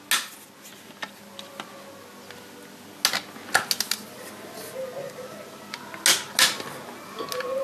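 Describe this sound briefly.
A torque wrench clicks sharply as cylinder barrel bolts are torqued in sequence.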